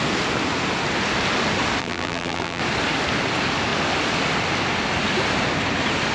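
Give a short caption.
Steady rush of a fast-flowing river running past a concrete-block embankment.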